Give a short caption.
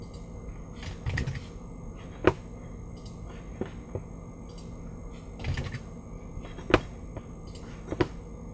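Scattered single clicks from a computer mouse and keyboard, about seven spread irregularly, as values in drawing software are changed, over a steady low electrical hum.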